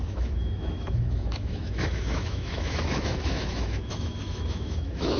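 A paper food wrapper being crumpled and scrunched by hand, crackling and rustling for a few seconds, with one louder crunch near the end.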